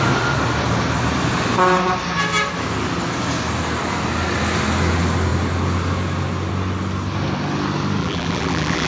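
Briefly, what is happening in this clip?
Street traffic: vehicle engines running and passing.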